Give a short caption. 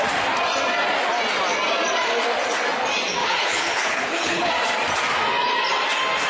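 A basketball bouncing on a hardwood court during live play, against a steady background of voices from the spectators and players.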